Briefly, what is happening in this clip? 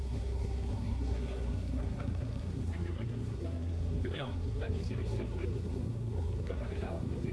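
Renault car's engine running at idle just after being started, a loud deep steady note.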